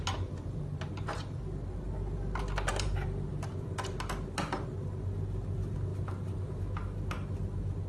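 Irregular small clicks and taps of a screwdriver driving a screw into a car radio's metal chassis and plastic mounting frame, bunched together about two to four seconds in, over a low steady hum.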